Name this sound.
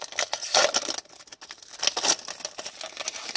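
card pack wrapper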